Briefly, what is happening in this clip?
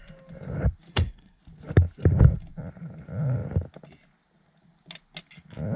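Irregular clicks and knocks of the car's plastic dashboard trim being handled and fitted back into place.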